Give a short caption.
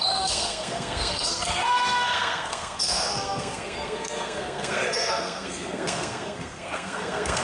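Basketball bouncing on a wooden court, with players calling out to each other, echoing in a large indoor sports hall.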